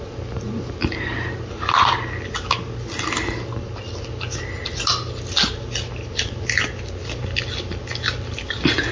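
Small dog crunching raw baby carrot pieces: irregular crisp bites and chewing, the loudest crunch about one and a half seconds in.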